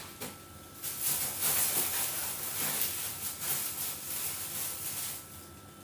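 Black plastic rubbish bag rustling and crinkling as leftovers are scraped off a plate into it, from about a second in until shortly before the end, with a couple of light clicks before it starts.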